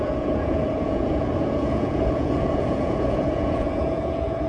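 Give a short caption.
Late-1960s Leigh bathroom exhaust fan running: a steady whirring drone with a held hum over a low rumble.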